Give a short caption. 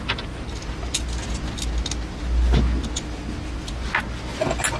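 Small metal hardware clicking and clinking as it is handled: M3 screws and nuts and metal chassis parts being picked up, set down and turned in with hand screwdrivers. Scattered single clicks.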